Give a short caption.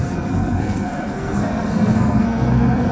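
NefAZ 5299 city bus under way, heard from inside the passenger cabin: its KAMAZ 740.62 V8 diesel pulls steadily with road rumble.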